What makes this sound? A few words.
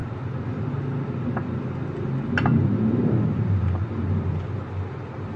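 rumble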